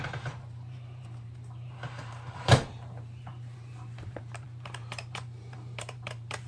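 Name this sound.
air blow gun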